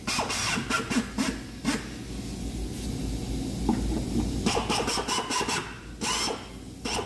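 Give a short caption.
Handheld drill driving screws into 18 mm birch plywood, in many short runs that start and stop.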